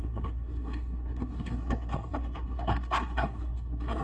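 Fingers rubbing and scratching leftover label adhesive off a plastic ketchup bottle held in a bowl of water: faint, irregular scratchy strokes, getting louder near the end.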